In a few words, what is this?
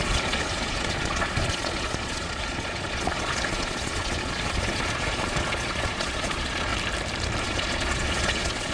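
deep frying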